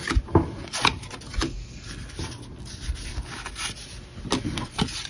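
1986 Topps baseball cards being handled and slid apart by hand: soft, scattered rubs and clicks of card stock.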